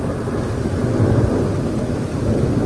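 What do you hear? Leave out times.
Steady rain falling.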